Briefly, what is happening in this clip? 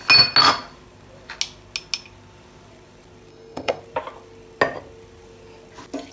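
Knocks and clinks as the pot of an electric Turkish coffee machine is handled and stirred with a spoon.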